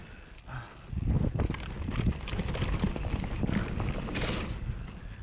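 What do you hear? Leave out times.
Mountain bike descending a rough trail: tyres rumbling over dirt and rocks.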